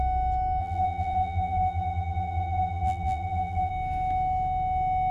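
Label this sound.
vehicle warning buzzer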